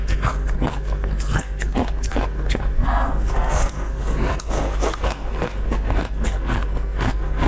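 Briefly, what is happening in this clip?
Close-miked chewing and biting of food, a dense irregular run of small crackling clicks, over a low steady hum.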